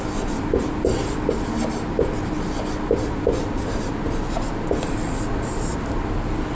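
Marker pen writing on a whiteboard: faint scratching strokes with several short squeaks as the letters are drawn.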